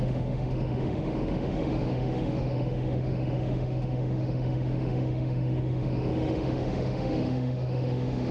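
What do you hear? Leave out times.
Piston engine and propeller of a high-wing light aircraft, heard from inside the cabin, running steadily at high power with a strong constant low hum.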